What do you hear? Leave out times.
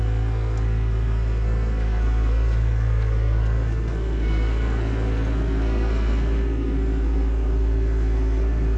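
Diesel engine of heavy demolition equipment running steadily at a low, even note, its pitch shifting slightly a few times.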